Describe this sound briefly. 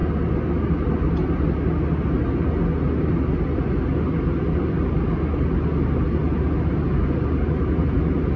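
Steady roar of a jet airliner cabin in cruise: engine and airflow noise with a low hum beneath.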